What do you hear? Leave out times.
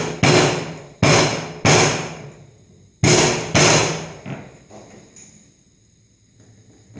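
A ginger root being smashed with a pestle on a wooden cutting board.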